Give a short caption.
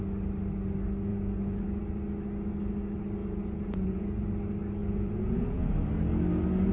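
Scania K230UB city bus's diesel engine heard from inside the passenger cabin while the bus is driving.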